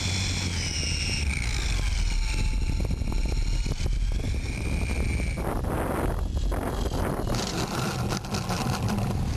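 Wind buffeting the onboard camera's microphone on a GWS Slow Stick electric RC plane in flight, with the motor's whine gliding up and down in pitch as the plane comes down to land on pavement. The noise drops away about nine and a half seconds in, once the plane has come to rest on the ground.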